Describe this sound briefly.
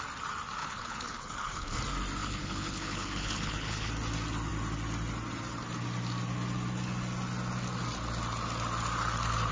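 Battery-powered toy trains running round plastic track.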